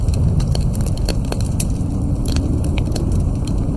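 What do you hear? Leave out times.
Log fire crackling in a fireplace with a steady, swelling low wind.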